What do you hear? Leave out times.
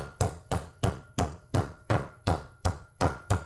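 Meat mallet pounding slices of pork cutlet flat for schnitzels.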